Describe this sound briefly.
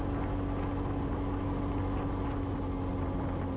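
Off-road vehicle engine running at a steady cruising pitch while driving over sand, easing off briefly a couple of times before holding steady again.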